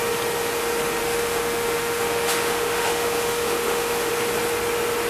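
Steady electrical hum on a single tone, with a faint click about two seconds in.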